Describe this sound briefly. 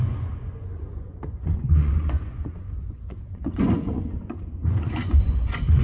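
Gym weight-stack leg curl machine in use.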